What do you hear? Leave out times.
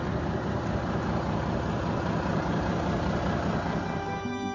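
Volvo FM450 tractor unit's 13-litre six-cylinder diesel engine idling steadily.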